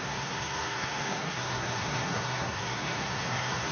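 Fishing trawler's engine running steadily, a constant low hum under an even rush of wind and water.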